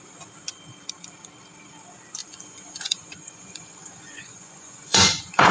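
A few faint taps, then two loud clattering knocks about half a second apart near the end: kitchen handling noise around the foil-lined tray of sauced lamb.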